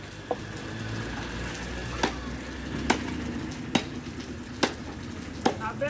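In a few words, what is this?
butcher knife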